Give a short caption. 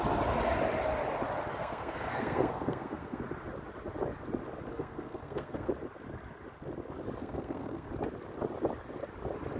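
Wind rushing over the microphone of a camera on a moving bicycle, with uneven gusts.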